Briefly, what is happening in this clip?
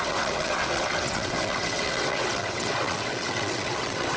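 Mi-17-type military helicopter hovering close overhead, its turbine engines and main rotor running steadily with a rhythmic chop of the blades, while it winches a person up from the river.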